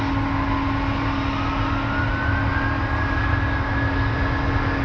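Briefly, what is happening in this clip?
Airbus A320-200 jet engines spooling up and running at high thrust on the takeoff roll.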